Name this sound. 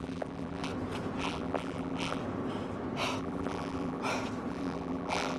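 breathing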